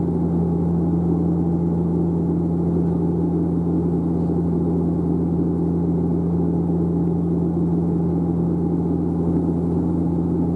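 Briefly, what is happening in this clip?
Steady drone of a De Havilland Canada Dash 8 Q400's turboprop engines and six-bladed propellers heard from inside the passenger cabin in flight: a deep, even hum with a strong steady tone over a rushing roar, holding constant throughout.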